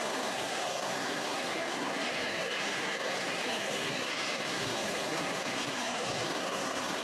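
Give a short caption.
F-16 fighter jet's single turbofan engine at taxi power, a loud, steady jet rush and whine as the jet taxis.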